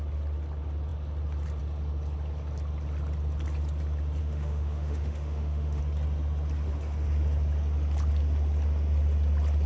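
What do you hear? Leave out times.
Passing boat's engine.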